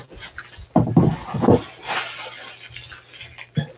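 A cardboard jersey box in plastic wrap being handled and set down on a desk: a sharp click at the start, a few knocks about a second in, then a short rustle of the wrap.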